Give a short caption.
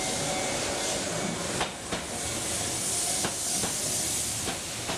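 Japanese level-crossing warning bell ringing in a steady repeated pulse.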